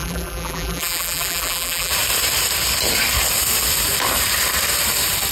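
Spiced mutton pieces frying in hot oil in a kadai, with a steady sizzle that starts about a second in. A slotted spatula scrapes across the pan a few times as the meat is stirred.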